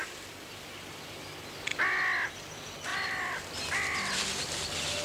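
Crows cawing: three harsh caws about a second apart, starting about one and a half seconds in.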